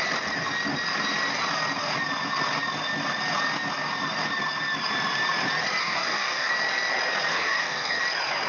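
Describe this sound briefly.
Angle grinder with a shrouded grinding wheel running against a cement floor: a steady high whine that wavers slightly in pitch as the wheel is pressed and moved, grinding the base surface during preparation for terrazzo.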